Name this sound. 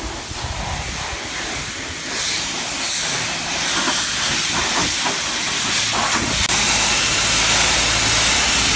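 skateboard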